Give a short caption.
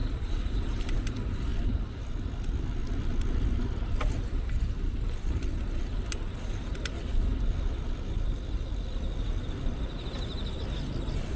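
Steady low rumble of wind and road noise on a DJI Pocket 2's microphone, carried on a moving bicycle beside a road, with a few light clicks.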